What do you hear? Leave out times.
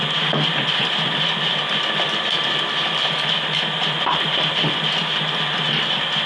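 Homemade cone log splitter, a threaded steel cone turned by a 0.75 kW three-phase electric motor through a 1:3 gear, running with a steady hum and whine. Wood pressed onto the cone cracks and splits in about five loud, sharp bursts, the machine's pitch dropping briefly as it bites.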